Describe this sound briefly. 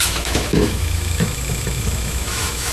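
Rag wiping a car headlight lens coated with insect-repellent spray: faint rubbing.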